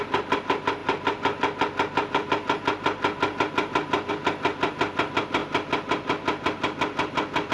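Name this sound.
hydraulic breaker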